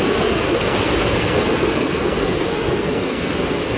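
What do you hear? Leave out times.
Mountain stream pouring over a small rocky cascade.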